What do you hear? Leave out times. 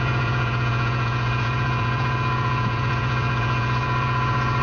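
Crab boat's engine machinery running at a steady idle: a constant low drone with a hum of steady tones above it, unchanging throughout.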